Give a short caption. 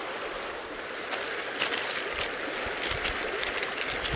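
A river flowing steadily.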